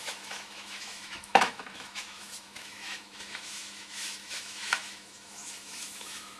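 Light rustling and handling of an inflatable vinyl ring-toss ring and flamingos as they are fitted onto a head. There are two sharper knocks, one about a second in and one about four and a half seconds in.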